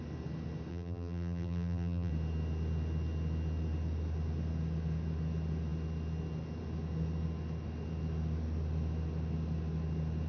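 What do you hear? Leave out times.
American Eagle turboprop airliner's engines and propellers droning steadily, heavy and low with faint steady whines above, the level dipping slightly a few times.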